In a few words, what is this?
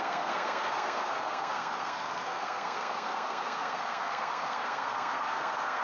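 water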